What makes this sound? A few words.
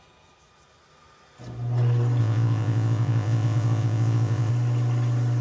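wood lathe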